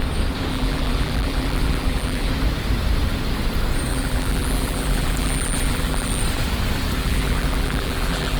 Ln., Sec., Academia Rd., Nangang Dist., Taipei City - Outside the museum
Outside the museum, Thunder, The plane flew through